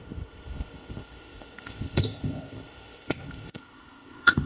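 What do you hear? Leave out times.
Metal spoon clinking against glass: a handful of separate sharp clinks with a short ring.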